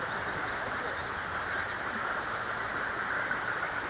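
Steady, even outdoor background hiss with no distinct knocks, clicks or calls.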